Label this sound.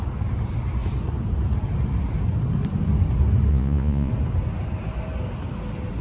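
ambient noise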